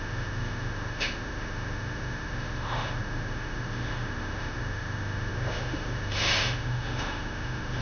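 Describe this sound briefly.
Steady electrical hum with scattered light metal clinks.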